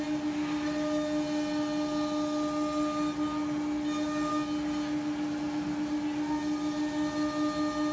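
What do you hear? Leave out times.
CNC router spindle running with a steady high whine while its bit cuts a profile into a wooden board, over the constant rush of the machine's dust extraction.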